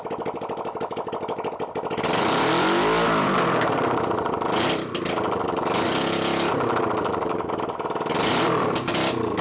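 Honda CL350 parallel-twin engine running with its exhaust pipe off, firing straight out of the open exhaust port. It idles with a fast, even beat for about two and a half seconds, then is revved hard, the pitch climbing and falling several times.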